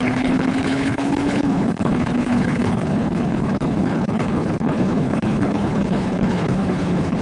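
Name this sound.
motorcycle engine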